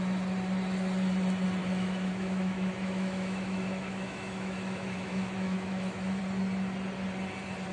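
Steady machine hum on a construction site: one constant low drone that does not change, over a haze of site noise.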